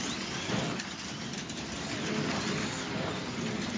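Electric motors of wing-class slot cars whining as they race round the track, several high whines gliding up and down in pitch over a steady noise of the cars running in the slots.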